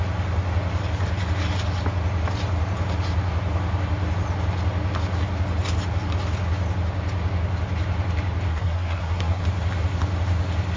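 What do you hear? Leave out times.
Steady low machine hum from shop equipment, with faint rustling and crinkling of a sandpaper sheet being handled and folded.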